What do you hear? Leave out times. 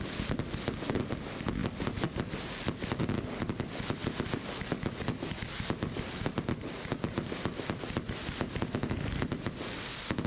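Aerial fireworks barrage.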